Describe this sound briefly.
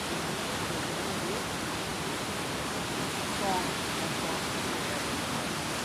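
Steady rush of a forest river cascading over rocks in rapids and small falls.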